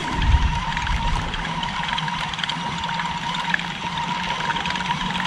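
Advantage Baits buzzbait being reeled across the pond surface, its propeller blade churning the water in a faint, steady sputter with small clicks.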